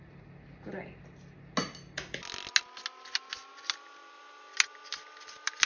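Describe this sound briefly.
Metal spoon stirring a thick oat-flour and Greek yogurt batter in a ceramic bowl.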